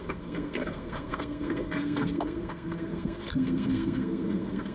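A metal bench scraper knocking sharply on the countertop as it cuts dough, loudest about a second in and again near the middle, over a low wavering tone in the background.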